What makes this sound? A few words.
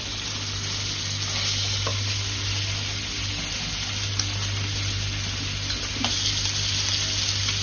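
sizzling meat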